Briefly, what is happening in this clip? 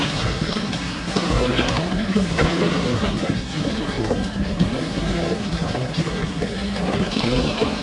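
Water draining in a steady stream from the outlet fitting of a pressurised solar water-heater tank and splashing into a plastic bucket, with a steady low hum underneath.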